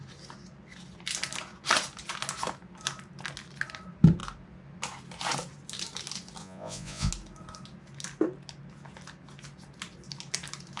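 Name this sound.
packaging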